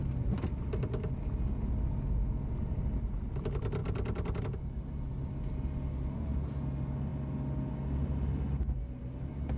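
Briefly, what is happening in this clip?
Bobcat compact excavator's diesel engine running steadily, heard from inside the cab, with a higher whine that wavers in pitch as the boom and bucket dig. Three short bursts of rapid clicking.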